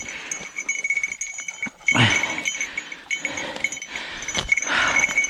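Two heavy breaths about three seconds apart, over a faint steady high-pitched ringing.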